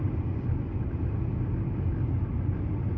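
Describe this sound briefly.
Steady low rumble of a car driving along at road speed, engine and tyre noise heard from inside the cabin.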